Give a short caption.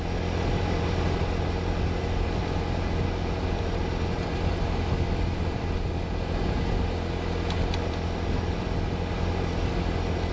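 Small motorcycle riding at a steady cruise, its engine running evenly under a heavy rush of wind and road noise.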